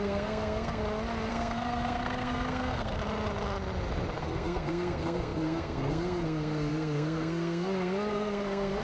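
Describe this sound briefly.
The Ecotec four-cylinder engine of a dirt-track midget race car at racing speed, heard on board. Its pitch climbs along each straight and drops sharply as the driver lifts for each turn, in a lap-after-lap cycle.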